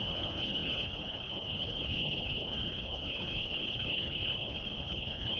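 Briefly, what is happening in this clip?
A steady high-pitched whine over a faint background hiss.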